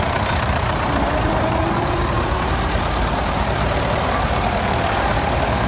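Vintage tractor engines running steadily at low revs as the tractors drive slowly past.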